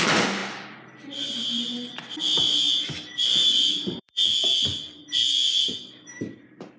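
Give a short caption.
Fire alarm horns sounding in groups of three high-pitched beeps with a pause between groups, a temporal-three evacuation pattern.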